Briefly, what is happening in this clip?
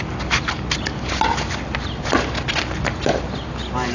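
Pickleball paddles striking a plastic pickleball in rallies.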